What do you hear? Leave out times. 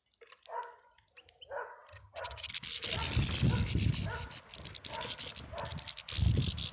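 Finches at a sunflower-seed feeder close to the microphone: several loud bursts of wing flutter and scuffling as birds land and take off, with short calls in between.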